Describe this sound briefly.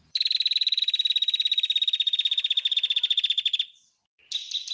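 High-pitched animal trilling from a songbird-training (masteran) recording.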